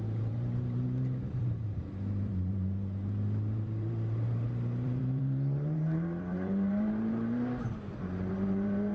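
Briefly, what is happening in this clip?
Mitsubishi Lancer Evolution X's turbocharged four-cylinder engine heard from inside the cabin during a hard acceleration pull.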